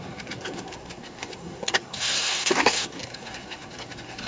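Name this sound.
spray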